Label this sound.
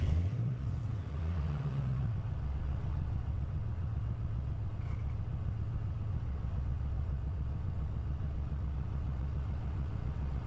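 car exhaust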